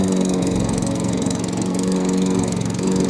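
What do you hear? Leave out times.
Hyundai 139cc OHV four-stroke petrol lawnmower engine running steadily at a constant speed, freshly started from cold with the electric start.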